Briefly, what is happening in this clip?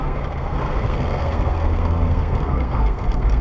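Car driving along a street, heard from inside the cabin: steady engine and tyre rumble.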